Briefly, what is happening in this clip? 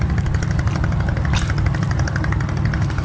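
Steady low hum of an idling engine, most likely a boat motor, with a few faint short ticks over it.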